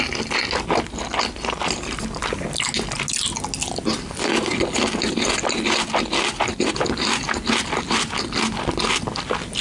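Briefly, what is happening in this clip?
Close-miked mouth chewing a big double mouthful of salmon nigiri sushi with tartar sauce: a dense, rapid run of small clicks and mouth sounds.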